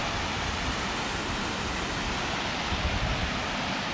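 Water pouring over a concrete check dam into a rocky stream: a steady rushing sound.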